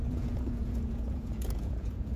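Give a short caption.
Empty 40-foot Blue Bird RE school bus under way, heard from the driver's seat: steady low rumble of its rear-mounted CNG engine together with road noise. A hum that rises and falls a little runs through it, and there are occasional clicks and rattles.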